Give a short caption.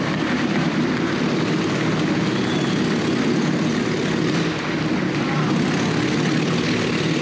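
Motorcycle engine running loud and steady as the bike rides around the vertical wooden wall of a wall-of-death drum.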